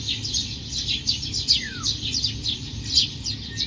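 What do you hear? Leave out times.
Wild birds chirping quickly and continuously in a dense chorus.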